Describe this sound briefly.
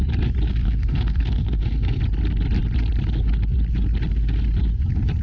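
Powerboat running steadily under way, heard from its bow: a continuous low engine rumble mixed with rushing water along the hull and wind on the microphone.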